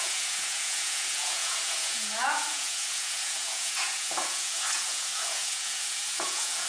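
Garlic, curry and paprika sizzling steadily in a little oil and water in a frying pan while being stirred with a wooden spatula, with a few light knocks about halfway through and near the end.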